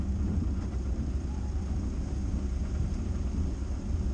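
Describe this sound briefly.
Dacia Duster driving: a steady low rumble of engine and tyres that holds even throughout.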